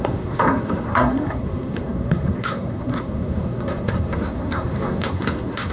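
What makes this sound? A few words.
battery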